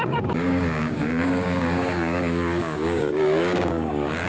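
Dirt bike engine revving hard, its pitch wavering up and down as the throttle is worked on a hill climb.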